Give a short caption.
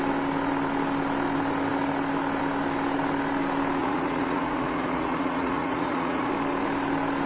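Prestige PIC 3.0 V2 induction cooktop running at 2000 W with a vessel on it: a steady whir from its cooling fan with a constant low hum.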